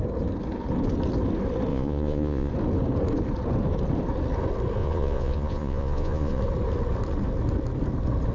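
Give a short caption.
Steady rushing noise of wind buffeting a handlebar-mounted microphone, mixed with the rolling noise of a hybrid bicycle's 26 x 2.0 in tyres on a paved path, as the bike is ridden along at an even pace.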